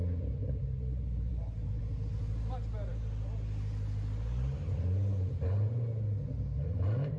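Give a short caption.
A 2006 Chevrolet Corvette's 6.0 L LS2 V8 through a true dual exhaust with an H-pipe and Flowmaster Super 10 mufflers, heard at the quad tips.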